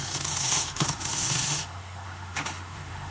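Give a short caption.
Wood lathe running with a steady motor hum while a hand-held turning tool cuts into the spinning wooden blank, a loud scraping in rapid, uneven strokes.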